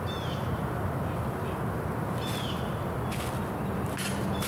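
A bird calling outdoors in short, repeated falling chirps, over a steady low rumble of wind or ambient noise. A few brief sharp clicks come near the end.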